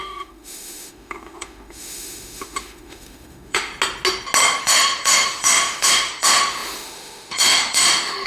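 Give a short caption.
Hammer blows on a steel tool driving the center shaft bearing onto a BMW E39 prop shaft.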